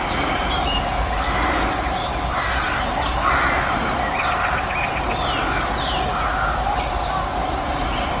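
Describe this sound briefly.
Wild birds calling throughout: repeated harsh calls mixed with high chirps, short downward-sweeping notes and brief trills, over a steady low hum.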